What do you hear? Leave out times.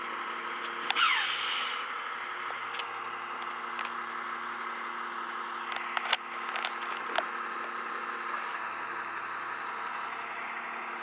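Freightliner garbage truck's diesel engine running steadily.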